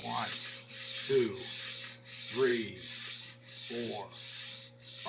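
Back-to-back Micro-Trains model train trucks on metal wheels rolling back and forth along a bowed curve of model track: a rushing rolling noise of wheels on rail that swells and fades with each swing, about every two-thirds of a second, with short sliding squeaks between the swells.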